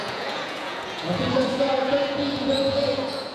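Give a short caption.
A basketball bouncing on the court floor, with scattered knocks through the play, over the steady chatter of a large crowd and players' voices echoing in a big covered court.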